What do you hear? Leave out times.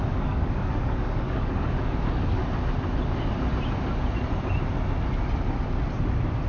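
Steady low engine rumble of a boat running, mixed with open-air wind and water noise, with a few faint high chirps.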